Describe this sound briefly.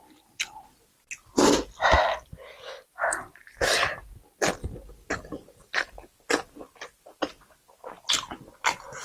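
A person chewing and biting food close to a clip-on microphone, in short irregular mouth smacks and chews with brief pauses between mouthfuls.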